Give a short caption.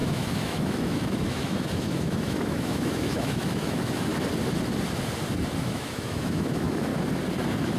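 Wind buffeting the microphone, in uneven gusts, over the wash of lake waves breaking on the shore.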